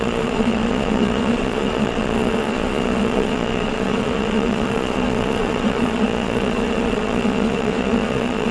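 Metal lathe running, its carbide turning tool cutting a steel shaft: a steady mechanical hum with a high whine over it.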